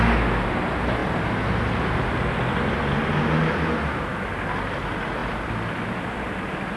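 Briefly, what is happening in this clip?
Road traffic.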